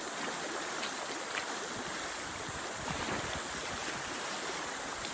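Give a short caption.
Shallow river riffle rushing steadily over rocks, with occasional paddle splashes from inflatable kayaks passing close by.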